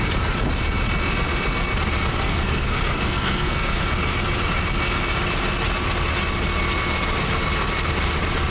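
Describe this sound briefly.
Steady aircraft engine drone heard from inside the aircraft in flight: a deep rumble under several constant whining tones.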